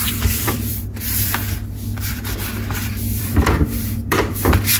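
Paperwork and packaging from a tablet box being handled: rubbing and rustling with a few light clicks and taps, the clearest between about three and four and a half seconds in.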